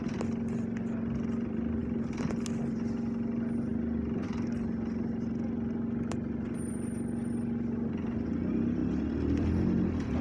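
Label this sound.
bus engine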